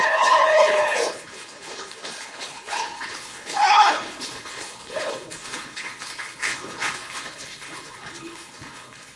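Small audience whooping and cheering with scattered clapping. There is a long, loud whoop at the start and another about three and a half seconds in, and the clapping dies away toward the end.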